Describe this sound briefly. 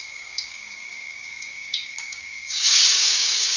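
A metal spatula taps and scrapes garlic frying gently in a wok.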